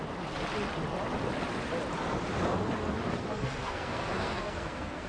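Surf washing onto the shore, a steady rushing noise, with wind buffeting the microphone.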